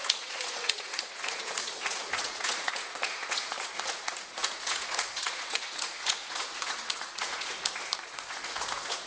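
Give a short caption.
Audience applauding: a dense, steady patter of hand claps just after an opera number's final sung note ends.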